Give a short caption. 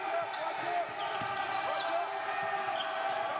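Live basketball game in a gym: a ball dribbling and bouncing on the hardwood court, with players' and bench voices calling out and talking over it throughout, echoing in the hall.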